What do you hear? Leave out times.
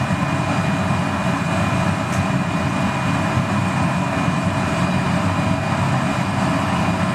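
Gas-fired glory hole and furnace burners with their blowers running at a steady, loud, even level, a couple of light clicks over it.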